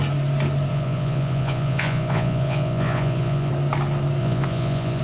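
Diced bacon and onion sizzling in a thin metal pan while a metal spoon stirs them, clinking and scraping against the pan at irregular moments. A steady low hum runs underneath.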